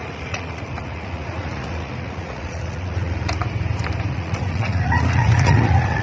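Car engine running with a steady low hum that grows louder about halfway through. A rooster crows faintly in the background near the end.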